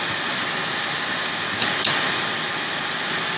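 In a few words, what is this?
loom bands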